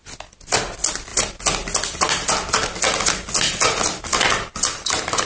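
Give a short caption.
A deck of tarot cards being shuffled by hand.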